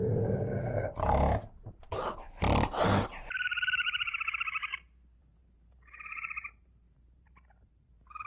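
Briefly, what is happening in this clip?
Animal calls in three parts. First a string of short high chirps and squeals.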